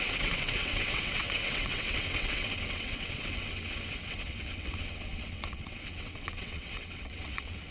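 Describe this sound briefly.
Corvette driving at speed on a race track: steady wind and road rush over the low drone of its engine.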